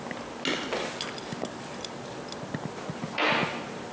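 Light clinks and taps of laboratory glassware: a sharp clink about half a second in, a few small ticks, then a louder ringing clink near the end.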